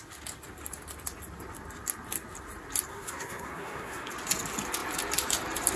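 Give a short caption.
Several guinea pigs chewing and tearing leafy greens: many small, irregular crunches and clicks of nibbling.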